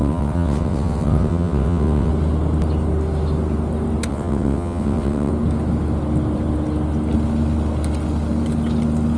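Steady low mechanical rumble with a faint constant hum, like distant engine noise, with a few light clicks about three and a half seconds in and near the end.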